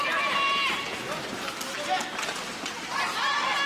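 High-pitched shouting voices during a youth ice hockey game, with a single sharp knock about two seconds in.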